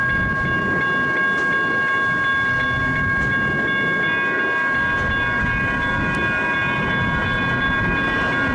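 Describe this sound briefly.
Railroad crossing warning bell ringing steadily over the rumble of a light rail train moving on the tracks.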